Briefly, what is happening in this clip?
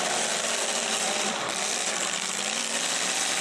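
Several demolition-derby cars' engines revving hard at once as they push against each other with wheels spinning, their pitch rising and falling, over a harsh steady roar of noise.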